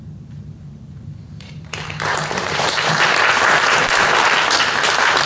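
Low steady hum, then audience applause breaking out suddenly about two seconds in and building to a full, sustained clapping.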